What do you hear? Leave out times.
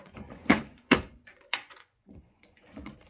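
Sharp metallic clicks and clinks at irregular intervals, about eight of them, from working lead bullet cores through a core-sizing swage die and handling them for weighing.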